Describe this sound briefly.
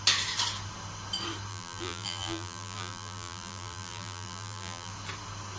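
Kitchen dishes and metal utensils clinking.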